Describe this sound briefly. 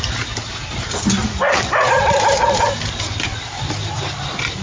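An animal calling.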